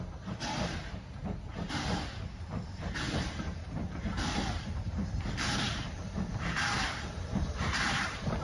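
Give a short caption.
Double-headed steam train pulling away, BR Standard Class 2 2-6-0 No. 78018 leading a GWR tank engine.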